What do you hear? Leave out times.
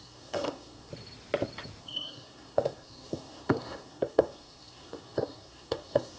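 Wooden stir stick clicking and scraping against the sides of a plastic cup while mixing epoxy resin, in irregular clusters of sharp knocks with short pauses.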